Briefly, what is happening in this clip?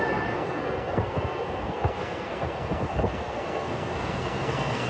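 Toei Mita Line 6500-series subway train pulling into an underground station, with steady running and wheel noise. Its electric traction motors' whine falls in pitch as the train brakes.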